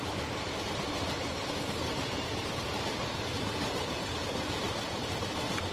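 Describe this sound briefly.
Freight train rolling past close by: a steady rumble of steel wheels on the rails with clickety-clack from the wagons.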